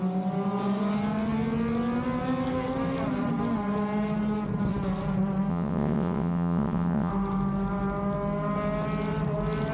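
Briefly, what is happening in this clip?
A Lightning 4 stock car's four-cylinder engine running hard at racing speed, heard from inside the cockpit.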